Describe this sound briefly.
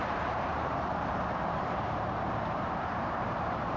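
Airliner jet engines running loud and steady as a plane passes.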